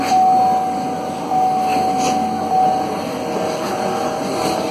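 A steady high-pitched electrical whine with a fainter lower tone beneath it, from the LS-swapped truck with the ignition switched on and the engine not yet running.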